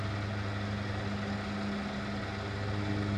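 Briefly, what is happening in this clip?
Engine of a motorised cricket pitch roller idling with a steady low hum.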